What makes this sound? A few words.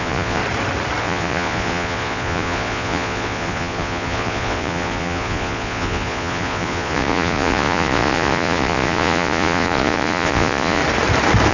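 rain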